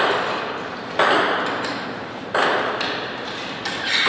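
A table tennis ball being bounced, with sharp knocks about every 1.3 seconds, each trailing off over about a second in the hall.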